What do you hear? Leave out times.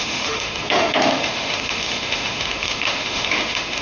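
Bamboo-shoot and rice-batter fritters sizzling and crackling in mustard oil on a nonstick tawa, with fine popping throughout.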